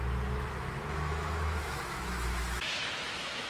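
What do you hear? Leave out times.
Low, steady rumble of a car driving on a snowy street, heard from inside the car.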